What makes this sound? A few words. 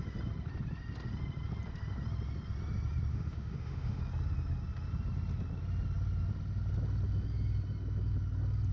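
motorcycle engine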